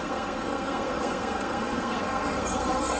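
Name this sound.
traffic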